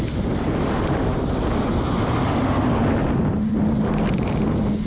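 Wind rushing over the microphone of a moving bicycle, steady throughout, with a low steady hum coming in about halfway through.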